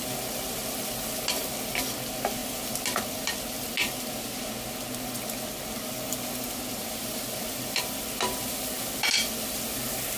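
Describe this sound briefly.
Pork cubes cooking in a wok.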